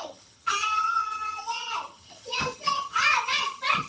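Young girl chanting a cheer in a high voice: a short shout, a long held call, then a quick run of shouted syllables.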